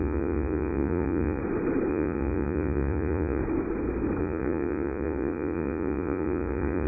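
Dancing fountain's water jets splashing steadily onto the wet paving, an even rush of water with a low rumble underneath.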